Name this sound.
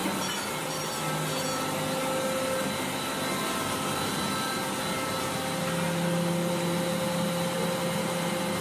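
factory machinery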